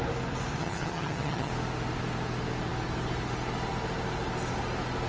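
JR East GV-E197 diesel-electric railcar running as it pulls slowly away from the platform, its engine giving a steady low hum at an even level.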